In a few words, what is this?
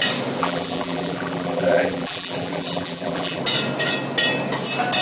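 wok stir-fry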